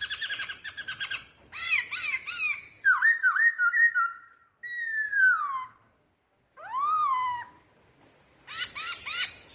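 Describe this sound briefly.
Black-throated laughingthrush singing: a string of loud phrases of clear whistles, some sliding down or up, mixed with rapid chattering runs.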